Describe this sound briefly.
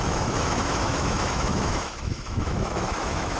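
Wind rushing over the microphone while skiing downhill, with the hiss of skis scraping and carving on packed snow swelling in uneven surges with the turns.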